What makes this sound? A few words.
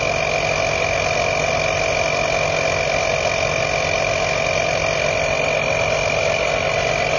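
air compressor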